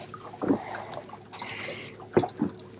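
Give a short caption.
Irregular small clicks, taps and scrapes of hands and tackle as a hook is baited at a boat's bait board.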